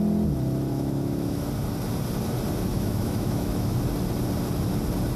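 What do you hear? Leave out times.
A Golf VII R's 2.0-litre turbocharged four-cylinder heard from inside the cabin while driving hard.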